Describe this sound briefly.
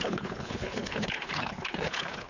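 St. Croix sheep crowding a metal feed pan, eating and jostling right at the microphone: a constant loud crackling and rustling, with rumbling buffets.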